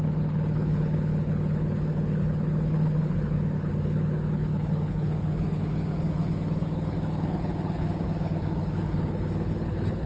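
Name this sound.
car engine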